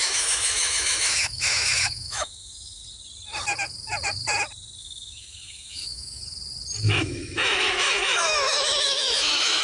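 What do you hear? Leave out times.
Outdoor bird and insect sounds: a steady high insect drone with bird calls, broken by several loud bursts of noise.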